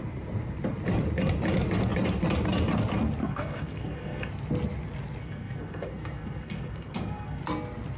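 Metal spatula clanking and scraping against a steel wok as pieces of pork belly are stirred: a quick run of clanks for a couple of seconds, then three single clinks near the end.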